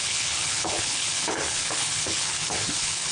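Chopped onions and curry leaves sizzling in hot oil in a nonstick pan. A wooden spatula stirring them makes several short scrapes against the pan.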